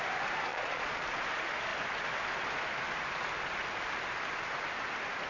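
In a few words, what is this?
applause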